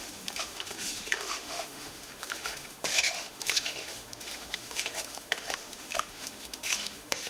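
Wooden spoon stirring a wet mix of chicken, tomatoes and spices in a pressure cooker pot, scraping and knocking irregularly against the pot's sides.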